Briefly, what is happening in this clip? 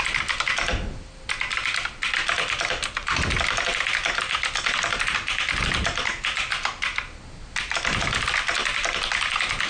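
Typing on a computer keyboard: a fast, continuous run of key clicks, broken by a few brief pauses.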